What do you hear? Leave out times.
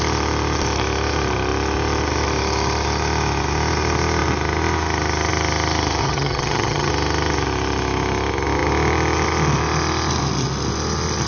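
Gas-powered string trimmer running at cutting speed, its engine pitch wavering up and down as the spinning line cuts through roadside grass and weeds.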